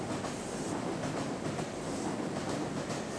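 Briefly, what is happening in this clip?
Joban Line express electric train running through the station at speed.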